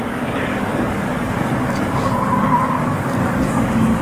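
Steady outdoor background noise: an even hiss with a low hum underneath.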